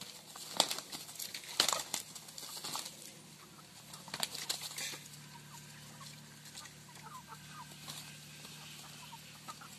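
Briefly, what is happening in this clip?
Chickens clucking softly, broken by several sudden scuffles and bursts of wing-flapping as roosters spar.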